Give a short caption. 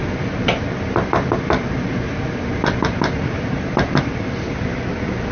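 Knuckles knocking on the closed lid of an MSI GS73VR laptop, in quick groups of two to four sharp knocks.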